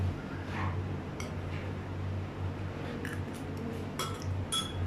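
A few light clicks and scrapes of a fork against a plate as a child eats, over a low steady hum.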